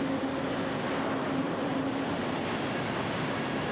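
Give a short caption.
Sawmill machinery running steadily and loudly: a 42-inch circle saw squaring walnut logs on its carriage, with roller conveyors. It makes a dense, unbroken mechanical noise with a faint steady hum under it.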